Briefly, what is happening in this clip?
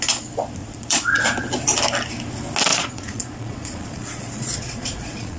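Light plastic clicks and taps from a pink toy stethoscope's tubing and chest piece being handled on a wooden table.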